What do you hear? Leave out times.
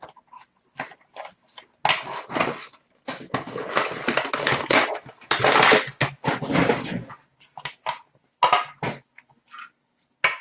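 Hands opening a box of hockey trading cards: irregular crinkling, scraping and clicking of cardboard and plastic packaging as the cards and a clear plastic card case are taken out, with several sharper snaps.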